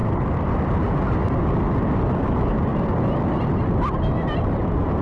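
Loud, steady wind buffeting the camera microphone in flight, mixed with the paramotor's engine and propeller running.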